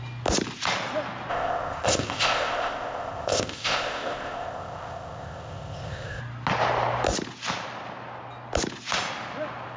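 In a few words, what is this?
rifle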